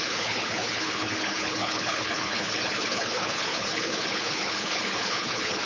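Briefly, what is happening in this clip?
Tire recycling line machinery running: a loud, steady, dense mechanical noise from the rubber grinding equipment.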